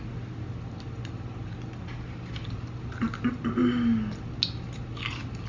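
Close-up chewing and mouth sounds of people eating fast-food french fries and onion rings, with small scattered crunches and clicks. A short hummed "mm" comes about three and a half seconds in.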